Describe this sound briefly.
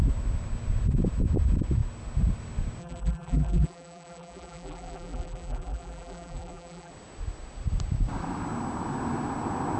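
Car driving on a road.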